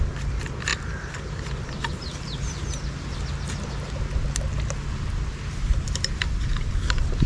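Scattered crackles and snaps of twigs at a small wood-burning twig stove, over a steady low rumble. A few short falling bird chirps come a little over one and a half seconds in.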